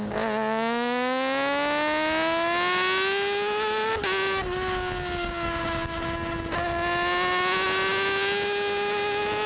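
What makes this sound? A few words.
motorcycle engine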